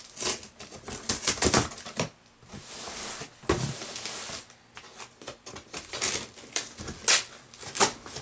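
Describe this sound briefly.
Packing tape being ripped from a cardboard box and sliced with a knife, and the cardboard flaps being pulled open: a busy, irregular run of sharp rips, scrapes and rustles.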